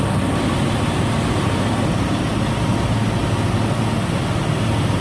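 Mitsubishi Montero Sport engine idling: a steady low hum under an even hiss, with no change in pace.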